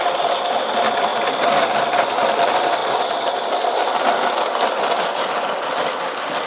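Gas-fired 45 mm gauge live-steam Merlin Monarch 0-4-0 saddle tank locomotive running under steam, with fast, even exhaust beats over a steady hiss. It passes close by and fades as it pulls away near the end.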